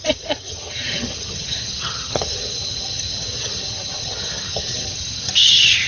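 A metal spatula knocking and scraping in a steel pan of boiling milk, then a steady faint hiss from the pot boiling on a wood fire. About five and a half seconds in, a sudden loud high hiss cuts in, followed by a falling, wavering whistle-like tone.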